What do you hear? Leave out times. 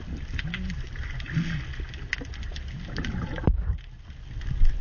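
Sea water sloshing and splashing around a handheld action camera as it dips in and out at the surface while snorkelling.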